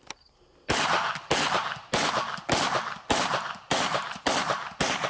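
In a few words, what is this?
pistol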